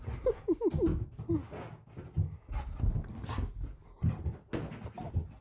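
American Staffordshire terrier puppy tearing around with the zoomies: a busy run of thumps and scuffles, with a few short whines about half a second in.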